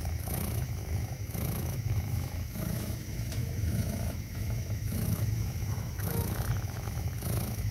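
Persian mother cat purring steadily while nursing her newborn kittens: a low rumble that swells and eases about once a second with her breathing.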